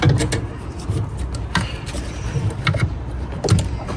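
Irregular clicks and knocks as the ABS pump unit is worked by hand into its mounting bracket, with one louder knock near the end.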